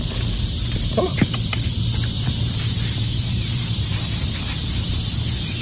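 Steady outdoor insect chirring in the background, with a low steady hum underneath. A few faint light clicks about a second in.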